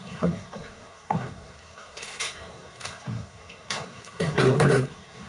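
Knife cutting tomatoes on a wooden chopping board: irregular taps and clicks of the blade against the board, with a louder cluster of knocks near the end.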